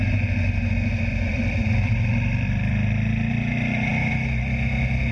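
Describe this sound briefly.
Motorcycle engine under way, its revs falling and climbing again several times as it rides through bends, with wind noise over it.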